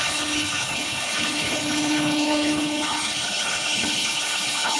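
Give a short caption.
CNC router spindle running with a steady whine while its router bit carves a relief into a wooden board; the tone swells and fades a little over time.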